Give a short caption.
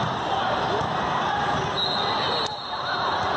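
Basketballs bouncing and dribbled on a court floor, with many short thuds, over the steady chatter of many voices in a large hall.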